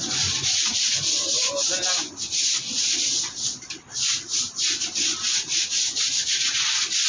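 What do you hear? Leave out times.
A stiff brush scrubbing a concrete floor in quick, repeated strokes, with a few short pauses.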